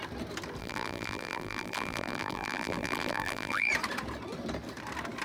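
Wooden dog/goat treadmill clattering as a child walks on it, its slats and rollers knocking in a quick irregular run of clicks. About three and a half seconds in, a single short, loud cry rises and falls in pitch over it.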